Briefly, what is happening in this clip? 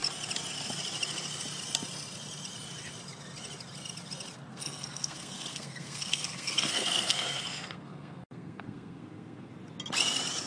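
Electric RC rock crawler (Axial SCX10) with a brushed 35-turn motor running under throttle: a high whine from the motor and geared drivetrain that rises and falls as it is driven.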